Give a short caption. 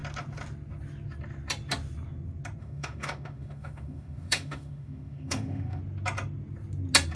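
Irregular sharp clicks and light metallic taps of screws and a hand tool being worked against the sheet-metal housing of an RV power converter during installation, over a low steady hum.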